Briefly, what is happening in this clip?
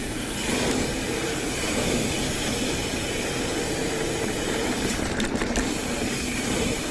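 Mountain bike (an Ibis Ripley 29er) riding over a rough dirt trail: steady tyre roar, chain and frame rattle, and wind noise.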